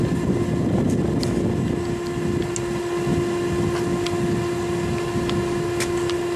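Small electric blower running with a steady hum, forcing air through the tuyere pipe into a small blast furnace, over an uneven low rushing noise.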